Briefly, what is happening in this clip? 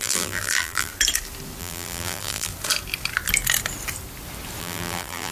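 Eggs cracked on the rim of a glass mixing bowl.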